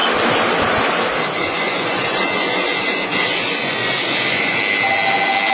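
Tattoo machine buzzing steadily under a constant hiss while lining an outline in skin with a tight 5-round liner needle.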